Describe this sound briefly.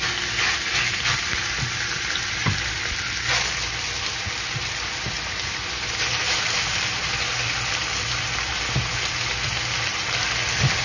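Flour-dredged beef chunks sizzling in hot oil in a wide metal pan as they brown, a steady hiss with a few soft knocks as more pieces are dropped in by hand.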